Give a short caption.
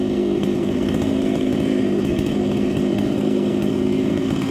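Stihl MS 660 two-stroke chainsaw idling.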